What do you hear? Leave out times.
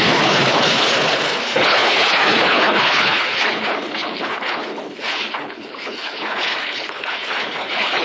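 A sudden loud blast as a car is launched through pyrotechnic fireballs.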